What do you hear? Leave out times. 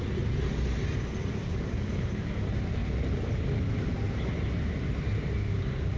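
Steady low background rumble, even in level throughout.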